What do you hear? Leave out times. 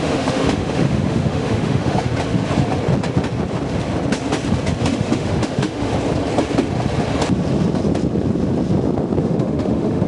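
Passenger train running on the line: steady rumble with clattering wheels over the rails and wind rushing past the open window.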